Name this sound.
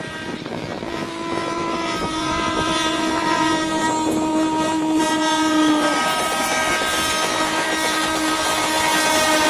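train horn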